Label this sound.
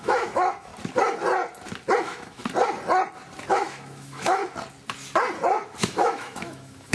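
dog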